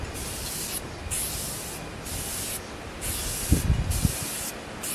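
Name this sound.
spray can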